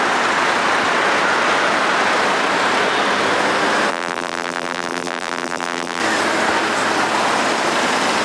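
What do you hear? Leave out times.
Steady city traffic at a busy junction: cars, vans and minibuses passing.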